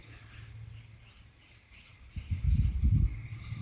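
A faint, steady high-pitched chirring in the background. About two and a half seconds in, low rumbling bumps and rubbing come right at the microphone as the horse's head comes up against the phone.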